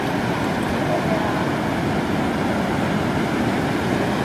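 Ocean surf breaking and washing up the shallow beach, a steady even rush.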